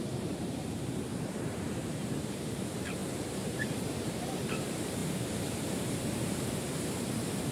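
A fast mountain stream rushing over boulders in white-water rapids: a steady, continuous roar of water.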